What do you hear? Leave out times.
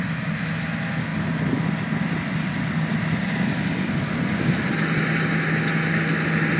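John Deere S670i combine harvester running with a steady engine hum.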